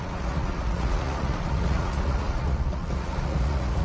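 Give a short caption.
Hurricane wind and heavy rain heard from inside a moving vehicle: a steady rushing noise over a deep, continuous rumble.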